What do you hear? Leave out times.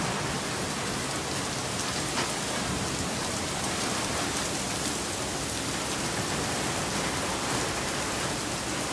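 Heavy rain pouring down steadily.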